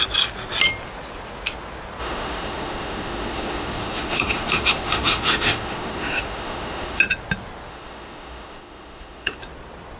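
Knife sawing through a cooked steak with quick scraping strokes against the plate, and metal cutlery clinking sharply on the plate, loudest about half a second in and twice more later.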